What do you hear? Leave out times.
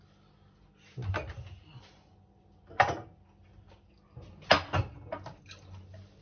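Scattered kitchen clatter: a handful of sharp knocks and clinks of dishes and utensils.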